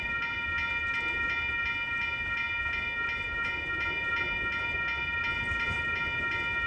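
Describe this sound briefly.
Railroad grade-crossing bell ringing steadily and rapidly while freight cars roll past with a low, steady rumble of wheels on rail.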